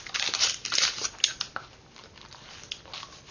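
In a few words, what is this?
gum wrapper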